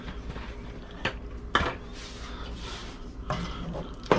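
Wooden spoon stirring thick chili in a metal pot, knocking against the pot's side about four times, the loudest about one and a half seconds in.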